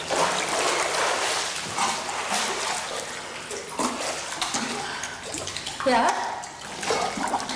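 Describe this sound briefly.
A swimmer's strokes splashing and sloshing the water of a pool.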